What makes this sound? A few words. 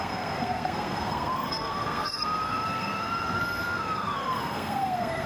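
siren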